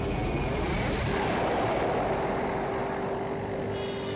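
A vehicle engine sweeping past, swelling to its loudest about two seconds in and then fading, over a steady hum.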